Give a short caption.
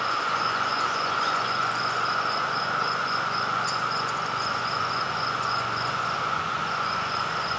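A chorus of 17-year periodical cicadas.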